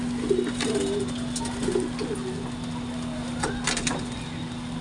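Domestic pigeons cooing: low warbling coos about half a second in and again about two seconds in, with a few sharp clicks in between and after, over a steady low hum.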